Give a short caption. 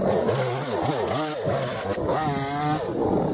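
Perla Barb 62cc V4 two-stroke chainsaw revving up and falling back to idle again and again while cutting small branches. The new saw is being run in with light cuts and varied revs.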